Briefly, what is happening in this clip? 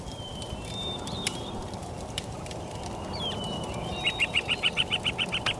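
Countryside ambience: scattered short bird chirps and trills over a steady low background, with a few sharp clicks.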